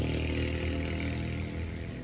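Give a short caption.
A motor vehicle passing close by.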